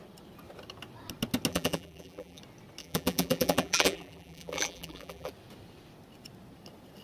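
Three short bursts of rapid metallic clicking, many clicks a second. The clicks come from small steel parts, bolts with roller bearings and a steel plate, being handled and fitted together.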